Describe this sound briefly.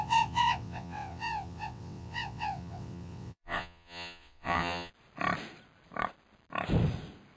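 Domestic geese honking together in a dense, overlapping chorus.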